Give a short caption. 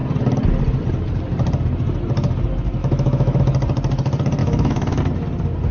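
Motorcycle engine running steadily as the bike rides along a road, with a steady low engine note and road noise.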